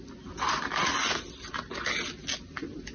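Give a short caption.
Soft rustling and crinkling of a clear plastic cash envelope and paper banknotes being handled, in short bursts with small clicks.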